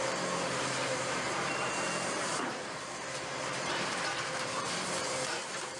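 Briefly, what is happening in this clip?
Caterpillar 330F hydraulic excavator's diesel engine running under load with a steady hydraulic whine, while its crusher attachment breaks up foundation concrete with repeated cracks, knocks and clatters of rubble.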